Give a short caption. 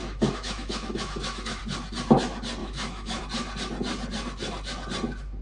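Raw peeled potatoes grated on the finest holes of a flat metal hand grater.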